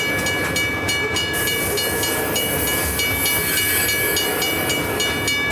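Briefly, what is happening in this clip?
Federal Signal mechanical level-crossing bell ringing in rapid, even strikes over the rumble and wheel clatter of passing railway hopper wagons.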